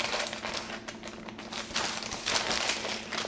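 Parchment paper crinkling and rustling under the hands as it is used to roll up a sheet of pastry dough, in an irregular run of crackles that is thickest in the middle.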